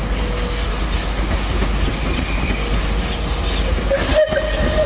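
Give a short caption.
Steam locomotive 35028 Clan Line, a rebuilt Merchant Navy Class Pacific, moving slowly with its train through curved station track: steady wheel-and-rail noise with clicks over the joints and a faint squeal of flanges on the curve.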